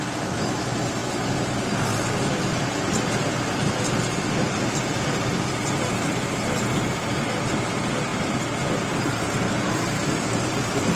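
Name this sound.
tractor engine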